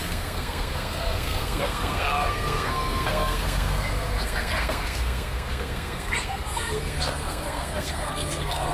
樹林頭觀光夜市, Hsinchu City - Walking in the night market
Walking in the night market, Binaural recordings, Sony PCM D100+ Soundman OKM II
27 September 2017, ~18:00